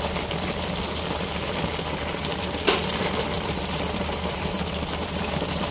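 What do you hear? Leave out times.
Food frying in a pan on the stove, a steady sizzle, with a few sharp clicks.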